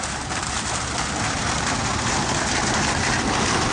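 Rustling, crackling noise of walking through dry brush and leaves, growing slowly louder.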